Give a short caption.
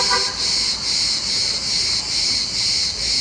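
Cicadas singing in pine trees.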